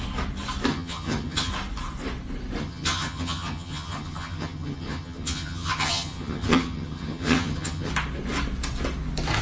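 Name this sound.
ice chewing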